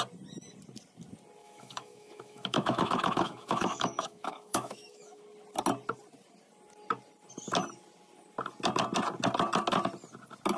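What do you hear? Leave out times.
Chef's knife chopping a red onion on a wooden cutting board: quick runs of rapid chops with single knocks between.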